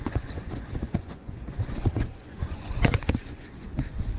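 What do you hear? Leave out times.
Wind rumbling on the microphone, with scattered clicks and knocks from a baitcasting rod and reel being handled right by the microphone.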